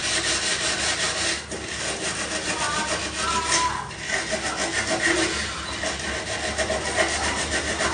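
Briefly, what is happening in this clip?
Stove being scrubbed clean with liquid soap.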